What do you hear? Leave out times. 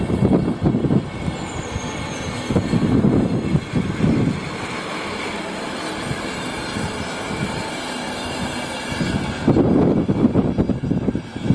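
PKP Intercity passenger coaches rolling past on the rails, a steady rumble broken by uneven clattering bursts from the wheels.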